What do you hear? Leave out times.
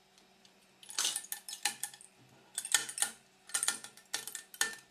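A 3D printer's stepper motors run in a series of stepping pitches.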